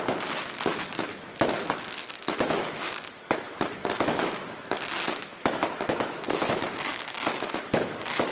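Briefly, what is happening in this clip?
Aerial fireworks going off without pause: a dense run of overlapping bangs and crackling bursts overhead.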